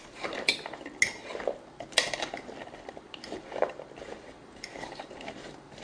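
Metal utensil stirring cut okra pieces through beaten egg white in a glass mixing bowl, clinking and tapping against the glass at irregular moments.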